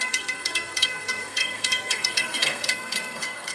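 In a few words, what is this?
crossing bell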